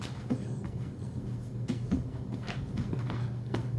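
A puppy's claws and paws scuffing and tapping on a hardwood floor as it spins chasing its tail: a handful of faint, irregular scrapes and taps.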